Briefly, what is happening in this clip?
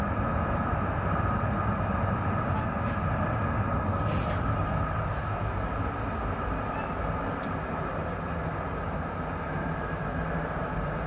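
An old BVB tram running, heard from inside the car: a steady loud rumble of wheels on rails, with a steady high whine and a few sharp clicks along the way.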